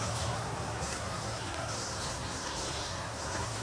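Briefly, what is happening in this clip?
Forest ambience.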